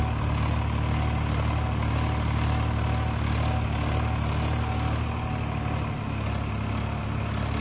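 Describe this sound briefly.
Swaraj 963FE tractor's diesel engine running steadily under load as it pulls a two-bottom reversible mouldboard plough through the soil, with a thin steady whine above the deep engine rumble.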